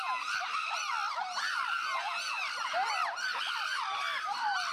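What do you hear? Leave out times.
Several chimpanzees screaming at once in a dense chorus of overlapping high, wavering screams, the calls of an attack by patrolling males on a stranger female and her infant.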